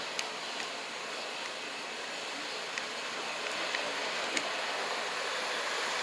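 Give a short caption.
London Overground Class 378 electric train pulling out.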